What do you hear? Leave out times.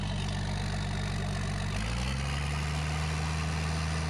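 International Harvester 1420 combine's diesel engine, with an aftermarket turbo and straight-piped exhaust, idling.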